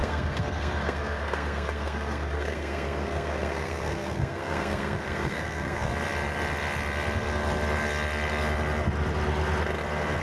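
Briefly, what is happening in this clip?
Auto-rickshaw engine running while driving.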